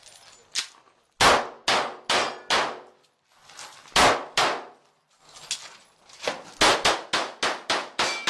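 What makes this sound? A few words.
pistol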